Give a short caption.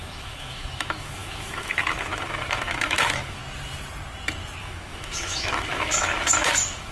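Small balls rolling down a plastic spiral ball-drop tower and knocking into one another as they queue at the top of a wooden slope. A few sharp clacks.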